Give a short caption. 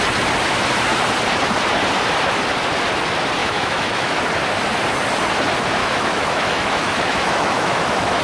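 Polini Thor 250 single-cylinder two-stroke engine on a homemade microlight trike, driving a pusher propeller.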